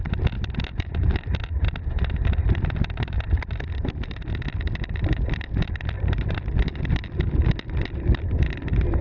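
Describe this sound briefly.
A bike-mounted camera's microphone on a bicycle ride over a bumpy sand trail: a loud, steady low rumble of wind buffeting and tyre noise, with constant rattling and knocking from the bumps.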